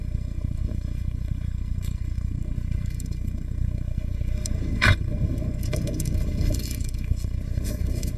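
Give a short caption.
Mountain bike rattling and clicking as it rides over rough rock slabs, over a steady low rumble.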